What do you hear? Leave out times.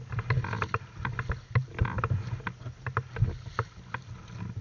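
Water splashing and slapping against a kayak hull as it moves through choppy sea, in uneven surges, over a steady low rumble of wind buffeting the microphone.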